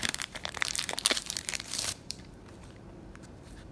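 Clear plastic wrapping crinkling as it is pulled off a stack of trading cards, for about two seconds. After that only a few light clicks as the cards are handled.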